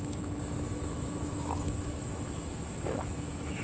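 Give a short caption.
Steady low background rumble with a faint constant hum.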